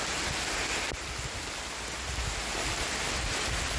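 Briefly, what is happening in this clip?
Steady rain falling, an even hiss.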